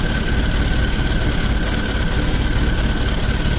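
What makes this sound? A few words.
motor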